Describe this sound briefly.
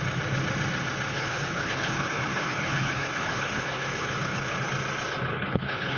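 An engine idling steadily.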